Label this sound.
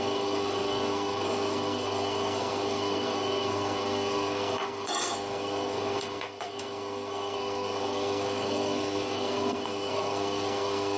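stand mixer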